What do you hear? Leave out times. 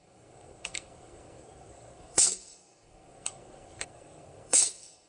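Three shots from a .22 Kalibrgun Cricket 2 Tactical PCP air rifle fired without its LDC sound moderator, reading 82 to 84 decibels on a sound meter. Each shot is a sharp crack with a short tail.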